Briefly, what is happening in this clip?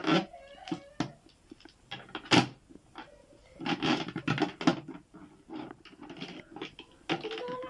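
Plastic wrestling action figures knocking and tapping against a plastic toy stage as they are handled: an irregular run of small clicks and knocks.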